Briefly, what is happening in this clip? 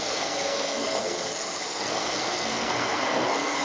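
Osaka Municipal Subway 30000 series electric train pulling away from an underground platform.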